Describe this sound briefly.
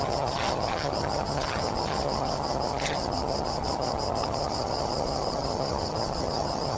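Insect chorus trilling steadily in a fast, even pulse over a soft outdoor hiss.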